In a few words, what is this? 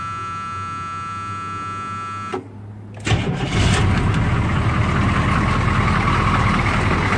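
diesel engine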